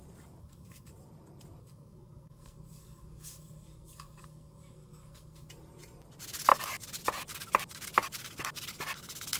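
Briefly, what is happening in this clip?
Knife slicing a gimbap roll on a wooden cutting board.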